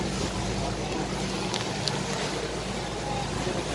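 Ship's engine running with a steady low drone under a constant rush of wind and water noise, heard from the deck of a cruise ferry under way.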